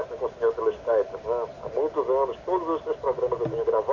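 Speech only: a caller's voice talking over a telephone line, thin and narrow in tone.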